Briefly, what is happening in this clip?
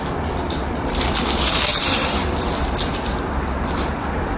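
A flaky pastry being bitten into.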